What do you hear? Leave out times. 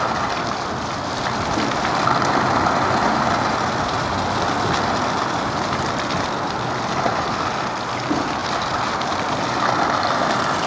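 Heavy rain pouring down in strong, gusting wind, with wind buffeting the microphone.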